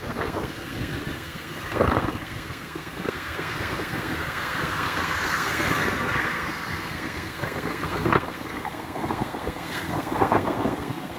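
Motorcycle running at road speed, a steady low engine hum mixed with wind rushing over the microphone, strongest around the middle.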